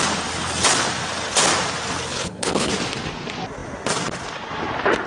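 Gunfire in a combat zone: sharp shots about once a second, some heavier than others, over the low engine rumble of a passing armoured vehicle that fades about halfway through.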